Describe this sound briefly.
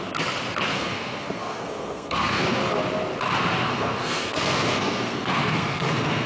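Basketball bouncing on a hardwood gym floor.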